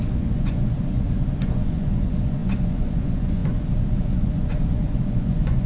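Wooden escapement of a weight-driven wooden gear clock (Clayton Boyer "Simplicity" design, Baltic birch plywood and poplar) ticking about once a second with light, dry clicks, over a steady low background rumble.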